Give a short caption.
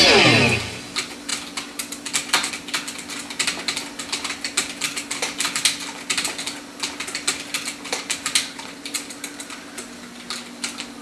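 Typing on a computer keyboard: quiet, irregular key clicks over a steady low hum.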